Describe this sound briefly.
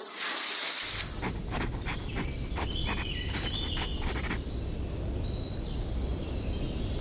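Countryside ambience: a steady low rumble with short high chirps of small creatures.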